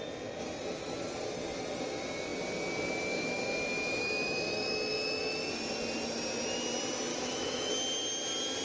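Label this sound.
model jet turbine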